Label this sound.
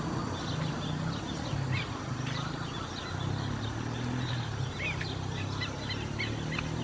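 jet airliner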